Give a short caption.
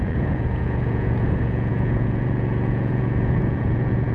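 Racing ride-on lawn mower's engine at full throttle.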